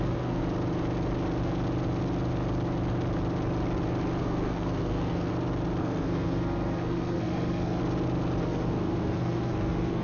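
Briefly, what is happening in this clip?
Piston-engined helicopter in cruise flight, heard from inside the cabin: a loud, steady drone of engine and rotor.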